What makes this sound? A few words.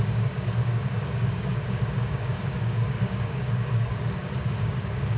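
coffee maker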